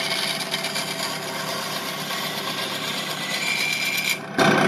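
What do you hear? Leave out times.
A bench-top power saw cutting through the plastic handle and magazine well of a Nerf Rival Apollo.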